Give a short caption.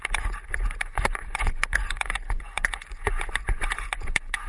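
Handling noise from a camera fixed to a stick that a dog is carrying in its mouth: dense rattling, scraping and knocking as the stick jolts while the dog moves through snow.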